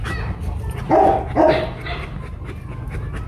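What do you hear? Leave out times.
A dog barking.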